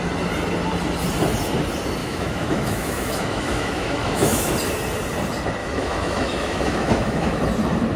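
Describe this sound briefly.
An NJ Transit train of Multilevel double-deck coaches rolling past at speed, a steady rumble of steel wheels on the rails.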